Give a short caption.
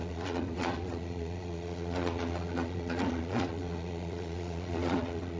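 Hydraulic excavator's diesel engine running steadily.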